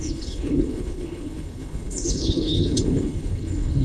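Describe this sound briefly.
Coyotes howling and yipping: several drawn-out howls overlap, broken by sharp yips.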